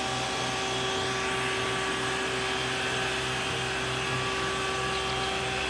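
Isuzu water tanker truck's engine running its pump while the roof-mounted water cannon sprays a high jet: a loud, steady mechanical drone with a hiss of rushing water and an even low pulse underneath.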